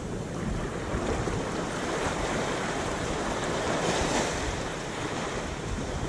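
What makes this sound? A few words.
ocean waves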